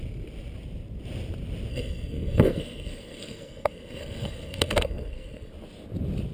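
Wind rumbling on the helmet-mounted microphone of a paraglider pilot as he touches down, easing off through the landing. A few sharp knocks come about two and a half seconds in and again a little before five seconds, as he hits the ground.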